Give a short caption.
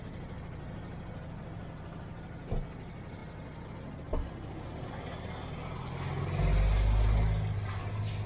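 MAN TGX truck's diesel engine running steadily while the truck is driven, heard from inside the cab. A few short, louder low rumbles come and go, and there are a couple of sharp clicks.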